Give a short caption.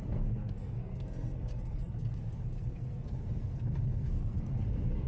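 Car engine and road noise heard from inside the cabin while driving, a steady low hum.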